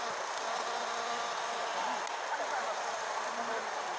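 A flying insect buzzing around flowering hydrangeas over a steady outdoor background, with one sharp click a little over two seconds in.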